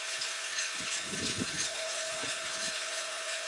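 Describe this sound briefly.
Cormorant CR600 gas coffee roaster running mid-roast: coffee beans tumbling in the rotating drum give a steady rasping rush, with the roaster's fan and a steady hum underneath. The roast is in the Maillard stage, before first crack.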